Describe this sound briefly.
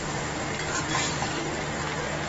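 A metal spoon stirs and scrapes a dry spiced karela-and-onion masala in a non-stick kadai, with a faint sizzle, over a steady low hum.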